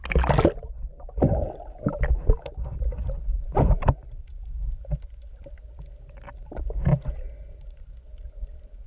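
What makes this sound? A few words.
water splashing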